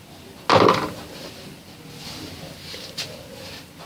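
A plastic spatula is dropped into a plastic mixing bowl: one sharp clatter about a second in. Soft rustling follows as hands press and gather crumbly bread dough on the table, with a light tap near the end.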